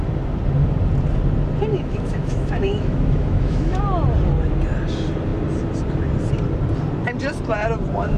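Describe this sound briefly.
Steady rumble of a car's engine and tyres inside the cabin while climbing a winding mountain road, with faint, indistinct voices now and then.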